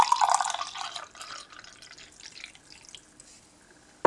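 Uncarbonated iced tea poured from a large aluminium can into a glass mug: a splashing stream that is loudest in the first second, then tapers off into a few scattered drips.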